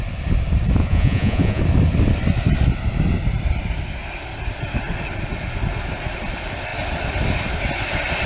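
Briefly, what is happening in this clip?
Boeing 757's Rolls-Royce RB211 turbofans running at taxi power.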